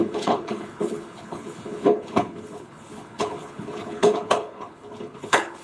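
Irregular knocks and clicks of a top-load washer's agitator parts being turned and seated into place, with the sharpest knocks about two, four and five and a half seconds in.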